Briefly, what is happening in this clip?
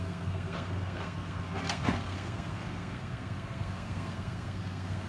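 Hitachi hydraulic excavator's diesel engine running steadily under work, with a few sharp knocks scattered through.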